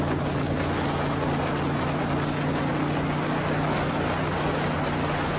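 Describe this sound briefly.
Ducati XDiavel S V-twin engine pulling under way.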